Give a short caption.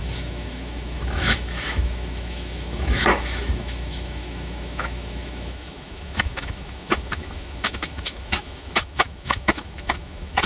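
Chef's knife chopping broccoli on a cutting board. A few single knocks come first.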